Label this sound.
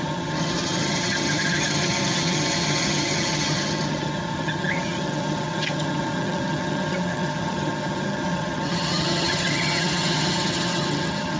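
water pump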